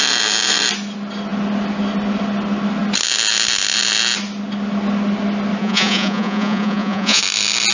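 MIG welding with a Hobart Handler: three short bursts of arc crackle, each about a second long, with a brief strike just before the last, over a steady low hum.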